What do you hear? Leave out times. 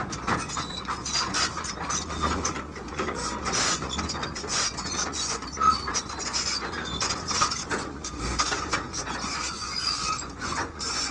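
Caterpillar tracked excavator's diesel engine running steadily under load, with many irregular knocks and clatters as rocks scrape and tumble against the steel bucket while it digs and sorts stone.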